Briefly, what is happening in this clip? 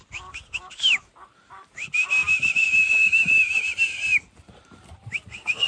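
A person whistling to call dogs. It starts with a few short chirps.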